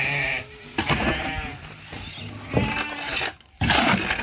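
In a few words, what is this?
goat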